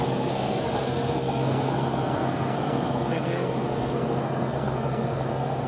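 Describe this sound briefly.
Engine-driven pesticide sprayer running steadily while spraying date palm fruit bunches: a constant engine hum under the hiss of the spray.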